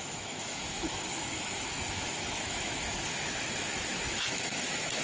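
Steady rush of water from a waterfall, with a single sharp click about four and a half seconds in.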